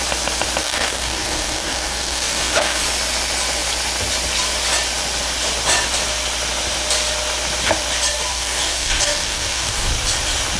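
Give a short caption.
Gas wok burner running with a steady hiss and food sizzling in a carbon-steel wok, while a metal spatula scrapes and clanks against the wok at irregular moments.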